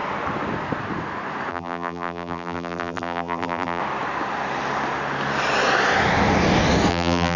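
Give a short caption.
Airport ramp noise.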